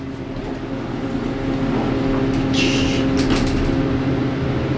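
KONE EcoDisc machine-room-less elevator car closing up and starting to rise, heard from inside the car: a steady machine hum that grows louder as the car gets under way, with a short hiss and a few clicks about three seconds in.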